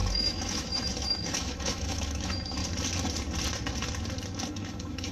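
Thin clear plastic sheet crinkling and rustling as it is handled, with soft irregular pats as a ball of egg cutlet mixture is pressed into shape by hand.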